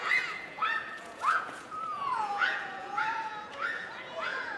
Arthur St, Belfast, UK - Arthur Square
Recording of kids yelling/playing/running around the sculpture, different groups chattering, birds flying around, a group of youths whistling and chanting, dog walking by.